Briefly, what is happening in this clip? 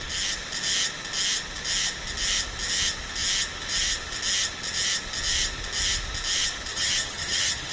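Meimuna cicada (silver-bellied cicada) singing.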